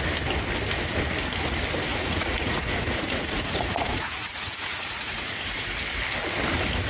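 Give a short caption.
Insect chorus of crickets trilling, a steady high pulsing trill.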